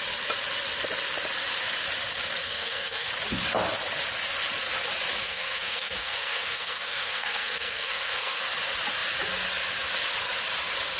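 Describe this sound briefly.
Seasoned goat meat sizzling and frying in hot vegetable oil in a stainless steel pressure cooker pot while a wooden spoon stirs it. A steady sizzle runs throughout, broken by a few sharp knocks against the pot.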